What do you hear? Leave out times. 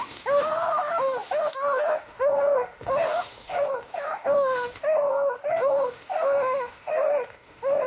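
Beagle hounds in full cry on a trail: a steady string of short, arched yelps, more than one voice overlapping.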